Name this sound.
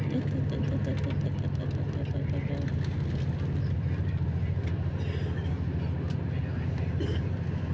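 vehicle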